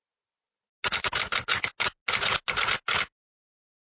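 A rapid, uneven run of about a dozen sharp clicks over roughly two seconds, starting about a second in.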